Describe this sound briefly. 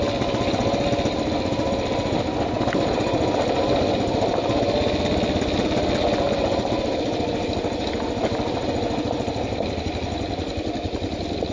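Motorcycle engine running while descending a rough, rocky dirt track, heard through a helmet-mounted microphone with wind noise.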